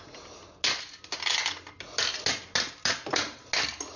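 Hammer blows cracking apart a plastic surface-mounted socket back box on a wall: about eight sharp strikes, at roughly three a second, starting about a second in.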